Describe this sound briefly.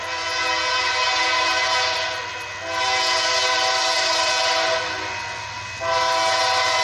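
Freight train locomotive sounding its multi-note air horn in a string of long blasts that grow louder as it approaches.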